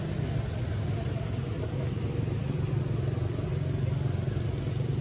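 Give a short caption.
Steady low rumble of a motor vehicle engine running.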